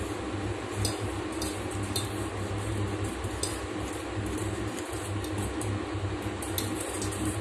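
Small whisk scraping and clinking against a stainless steel bowl as dry flour, sugar and cocoa powder are stirred together, with scattered sharper clinks. A steady low hum runs underneath.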